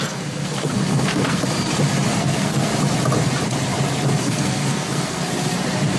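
Car driving slowly, its engine and tyre noise heard from inside the cabin as a steady low hum, with a few light clicks and rattles.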